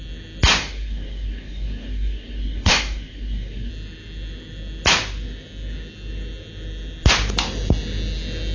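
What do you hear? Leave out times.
High-voltage sparks from the ignition coil of a homemade 12 V electric fence energizer.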